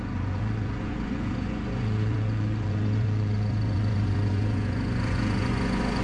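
Husqvarna YTH21K42 riding mower's engine running steadily while mowing with the deck engaged, growing a little louder about two seconds in as the mower comes closer.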